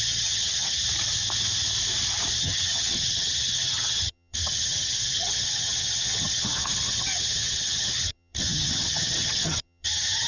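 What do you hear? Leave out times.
Steady, high-pitched chorus of forest insects.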